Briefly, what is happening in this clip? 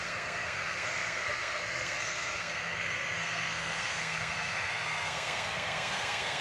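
Twin jet engines of an Airbus A330 airliner on final approach with its gear down, the jet noise growing steadily louder as the plane nears.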